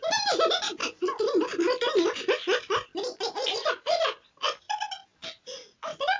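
Baby laughing and giggling in short repeated bursts while being tickled and played with.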